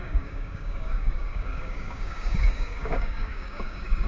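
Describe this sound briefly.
Indistinct voices of people nearby over a steady low rumble.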